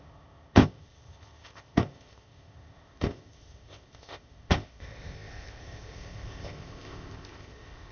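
Five sharp knocks, about a second apart, as a hand strikes the plastic front bumper cover of a Honda. A steady low rumble follows for the last few seconds.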